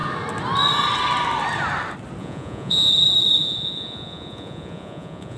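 Volleyball players' high-pitched shouts and calls, then a referee's whistle blast of about a second, fading out.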